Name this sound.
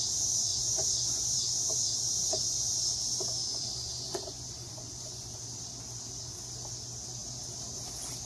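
insect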